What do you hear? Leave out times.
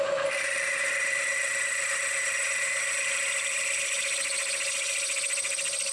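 Bridgeport milling machine spindle running with a steady whine while a drill bit cuts into the bolt hole of a six-cylinder Ford cylinder head.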